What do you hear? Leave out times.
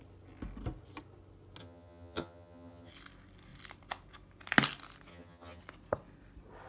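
Close handling sounds of things being moved about.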